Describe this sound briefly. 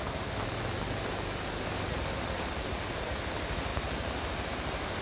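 Steady rain falling on wet asphalt and the surrounding street, a dense even hiss of drops that grows gradually heavier.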